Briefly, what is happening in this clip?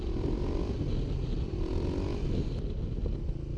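Motorcycle engine running under way, recorded on a helmet camera with wind rushing over the microphone.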